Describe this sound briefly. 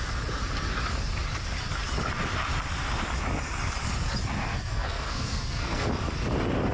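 Mountain bike descending fast on a loose, dry dirt trail: steady wind rush on the camera microphone over the rumble of the tyres rolling on dirt.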